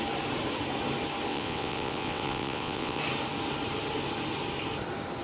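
Steady whirring room noise, like a running fan, with a faint steady tone through most of it and two soft clicks near the end.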